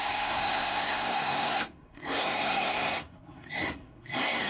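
Milwaukee M12 cordless drill driving a screw into the wall through a closet pole socket's flange, with no pilot hole drilled. A long steady run stops a little under two seconds in, followed by a shorter run and two brief bursts on the trigger.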